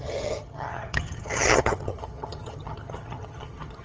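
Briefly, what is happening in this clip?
Close-miked eating sounds: chewing and mouth smacking on mouthfuls of oily chicken and egg curry with rice eaten by hand, with about five louder bites or slurps spread through.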